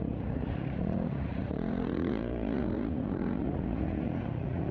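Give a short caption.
Motocross bike's engine heard from the onboard camera under race load. It revs up and down without a break as the rider accelerates, shifts and rolls off through the track.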